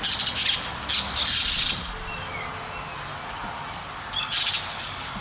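Parakeet giving harsh, raspy screeches in quick bursts: a cluster over the first two seconds, then a few more near the end.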